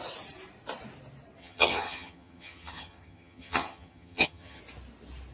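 Metal spoon scraping and knocking against a steel wok and steel plate as noodles are scooped out: six sharp scrapes about a second apart, the one near one and a half seconds in longer and ringing.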